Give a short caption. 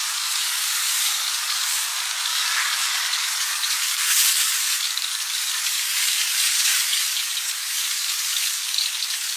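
Batter-coated duck pieces deep-frying in hot oil: a steady sizzle with a few louder pops and crackles.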